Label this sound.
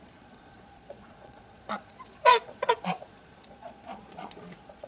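goose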